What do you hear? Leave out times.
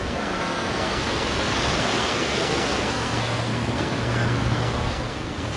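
Ocean surf washing against the shore, with wind on the microphone.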